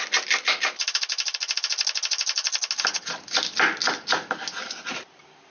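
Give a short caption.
A ceramic kitchen knife shredding cabbage on a wooden cutting board.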